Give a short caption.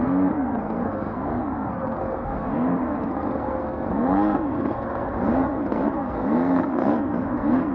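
GP-123 gasoline engine and propeller of a large radio-controlled Extra 300X aerobatic plane in flight, a steady drone whose pitch swings up and down over and over as the plane passes and maneuvers.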